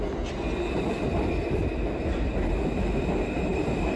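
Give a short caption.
R160 subway train approaching and pulling into the station.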